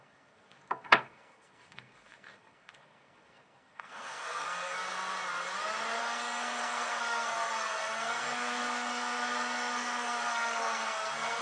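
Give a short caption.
Small electric drill with a thin bit drilling holes in a wooden button.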